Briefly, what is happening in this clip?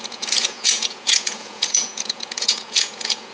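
Small metal parts of a PDQ GP Series lever lockset chassis clicking and rattling as they are handled and fitted back together by hand.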